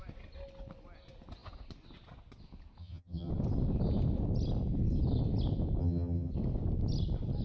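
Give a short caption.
Horse cantering on a sand arena: hoofbeats in a steady rhythm. Wind rumbles on the microphone in loud gusts.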